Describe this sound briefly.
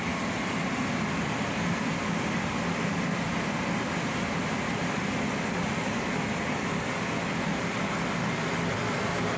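Preferred Pack PP-5600 automatic L-bar sealer and shrink tunnel running.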